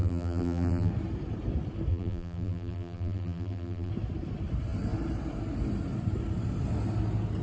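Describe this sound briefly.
JCB backhoe loader's diesel engine working hard while digging and loading mud, its pitch rising and falling as it revs up and down.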